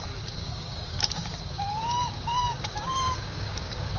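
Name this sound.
monkey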